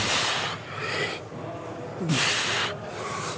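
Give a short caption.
A man breathing hard through a one-arm cable pulldown set.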